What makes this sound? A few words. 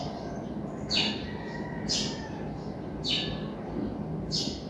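bird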